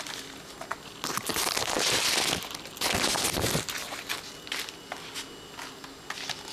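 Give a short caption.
Plastic packaging wrap crinkling and rustling as it is pulled off a laptop.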